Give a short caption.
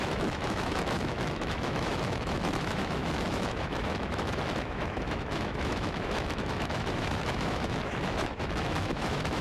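Loud, steady wind rush buffeting the microphone at the open door of a fast-moving passenger train, mixed with the train's own running noise.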